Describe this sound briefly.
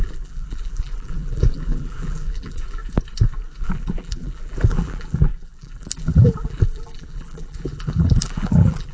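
Muffled underwater sound picked up by a submerged camera.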